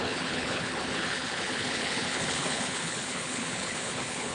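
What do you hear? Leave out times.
A John Deere combine harvester's engine running and working, with its pitch rising and falling as the revs change.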